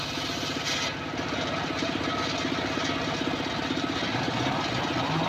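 Engine-driven homemade circular saw bench running while its blade rips a long teak plank lengthwise. The engine runs steadily with a fast, even pulse.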